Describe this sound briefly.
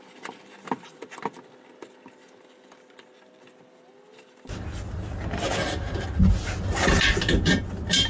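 Motorcycle tyre being worked off its wheel rim by hand.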